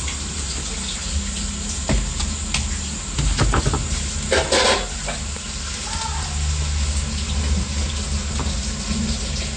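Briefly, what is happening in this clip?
Corned beef sizzling as it fries in a cast-iron wok, with a metal spatula scraping and stirring through it. Scattered sharp clicks and crackles throughout.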